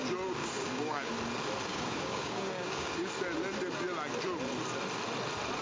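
A man talking continuously, over a steady background noise.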